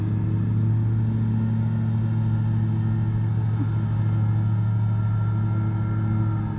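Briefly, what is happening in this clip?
Riding lawn mower's engine running steadily, its pitch holding with only small shifts.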